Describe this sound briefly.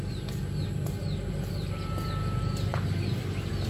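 Roadside ambience: a steady low engine hum.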